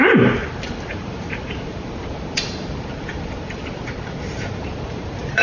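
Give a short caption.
Eating sounds.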